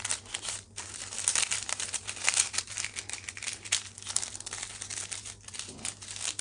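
A sheet of butter paper (baking parchment) crinkling and rustling in many small crackles as hands fold it into a cone.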